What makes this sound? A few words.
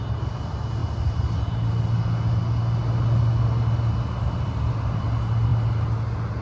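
rumble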